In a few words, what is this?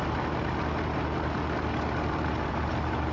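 ship engine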